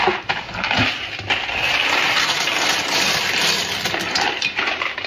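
Dry macaroni pasta poured from a glass bowl into a cast iron pot of oil: a dense, steady pouring rush for about two seconds, with a few knocks from the bowl being handled before it and scattered clicks after.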